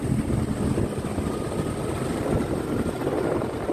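Motorbikes running along a road at speed: a steady low engine and road rumble mixed with the rush of moving air.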